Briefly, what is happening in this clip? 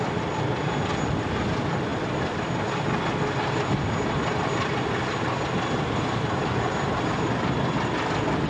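Diesel engine of a passing Rhine inland cargo ship running steadily under way, a loud, even, deep-toned rumble.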